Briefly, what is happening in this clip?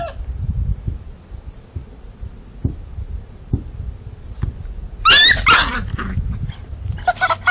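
A chicken and a puppy sparring.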